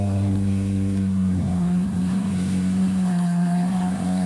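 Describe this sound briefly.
Off-road 4x4's engine revving hard as the vehicle works through deep mud.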